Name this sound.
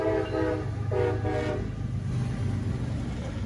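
freight train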